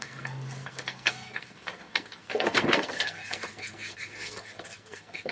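Rice being tipped and scraped by hand out of a steel bowl into a large metal cooking pot of water, with scattered light clicks of grains and metal and a louder rush of rice about halfway through.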